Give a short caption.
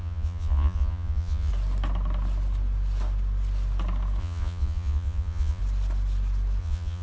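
A steady low electrical hum.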